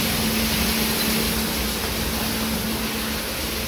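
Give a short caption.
Steady machine noise: a fan rushing evenly over a constant low motor hum.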